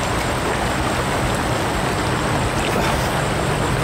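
Shallow river running over rocks: a steady rush of water, with one short faint sound about three seconds in.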